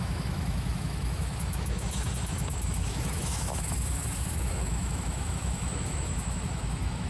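Insects chirping in fast, high-pitched pulse trains that come and go, over a steady low rumble of wind on the microphone.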